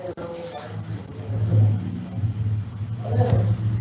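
Audio cuts in just after the start with a low steady hum that rises and falls unevenly in level, with faint voice sounds under it early on and again a little past three seconds.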